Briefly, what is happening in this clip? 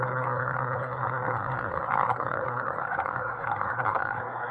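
Yamaha XMAX 125 scooter's single-cylinder four-stroke engine running steadily under way, under a steady rush of wind and road noise.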